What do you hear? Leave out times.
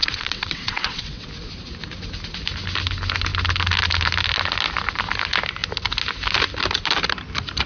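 A plastic packet of hempseed paste crinkling as it is emptied, and a hand mixing it through a bucket of fishing particles (pellets, sweetcorn, cooked hemp seed), with rustling, crackling and scattered knocks.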